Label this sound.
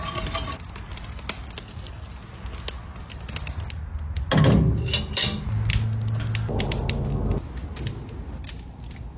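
deep frying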